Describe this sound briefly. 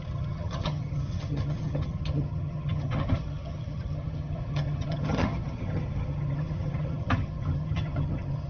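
Heavy diesel engine running steadily under load, with scattered knocks and clatter, as a JCB 3DX backhoe loader digs and dumps mud into a tractor trolley.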